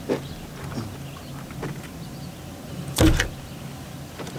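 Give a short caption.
Freshly caught crappie set down onto a hard plastic table top one at a time.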